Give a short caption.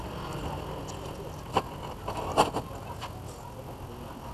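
Gloved hands handling plastic conduit and cables: faint rustling with a few short, sharp clicks.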